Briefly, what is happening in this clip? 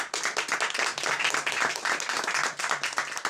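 Audience applause.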